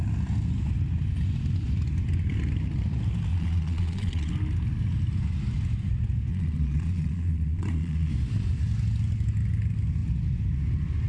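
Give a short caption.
A steady stream of motorcycles, many of them Harley-Davidson V-twin cruisers, rides past with a loud, continuous low engine rumble.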